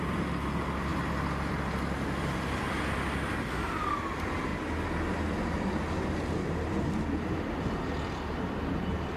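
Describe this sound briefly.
Class 66 diesel freight locomotive's two-stroke V12 engine running with a steady low drone as it slowly approaches hauling wagons.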